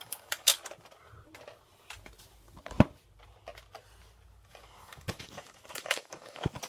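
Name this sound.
rustling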